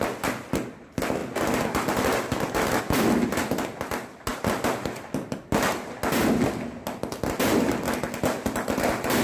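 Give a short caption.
Strings of firecrackers going off in a dense, rapid crackle of bangs, with a few brief lulls.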